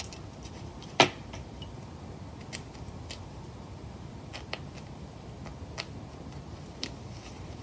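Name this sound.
lace bobbins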